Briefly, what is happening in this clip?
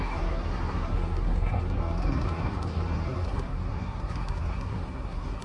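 Heavy truck's diesel engine running steadily, a low rumble.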